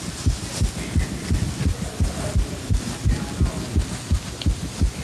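A person's heartbeat: quick, regular low thumps, about three a second, the pulse raised after jumping.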